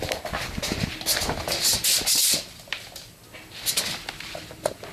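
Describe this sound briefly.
Jack Russell puppy scampering on a wooden floor.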